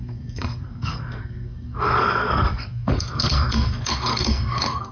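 Ceiling fan's metal bead pull chain rattling and clicking as it is handled, with a sharp pull-chain switch click at the very end; the fan motor's steady low hum runs underneath. A short breathy rush about two seconds in.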